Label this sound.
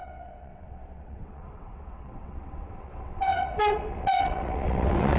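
freight train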